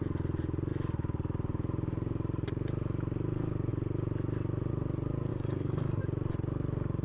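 Motorcycle engine running steadily as the bike climbs a rough, rocky dirt track, with a single sharp knock about two and a half seconds in. The sound cuts off suddenly just before the end.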